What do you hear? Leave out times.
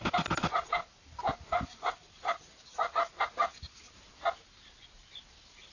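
Small hammer tapping on the metal vial ring of a wooden spirit level, partly through a punch, each tap with a short metallic ring. A fast run of taps opens.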